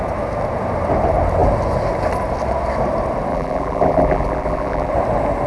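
Steady traffic noise from the road bridge overhead, a continuous rumble of passing vehicles, with a few small knocks of handling about four seconds in.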